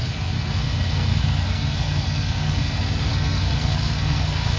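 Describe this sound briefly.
Daimler-Benz DB 605 inverted V12 of a Bf 109G-2 running steadily in cruise, heard from inside the cockpit, at low-ish power of about 1900–2100 rpm.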